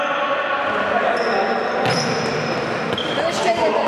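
Futsal play on an indoor court: shoes squeaking on the hall floor in several short high squeals and a couple of sharp knocks of the ball being played, over players shouting, echoing in the hall.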